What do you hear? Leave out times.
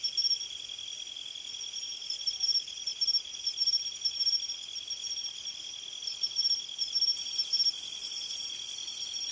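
Insects trilling in a steady high-pitched chorus.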